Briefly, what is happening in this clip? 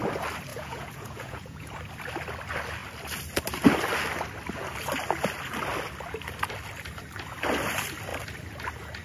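Water splashing and sloshing in irregular bursts as a young elephant wades through a pool and swings its trunk in the water.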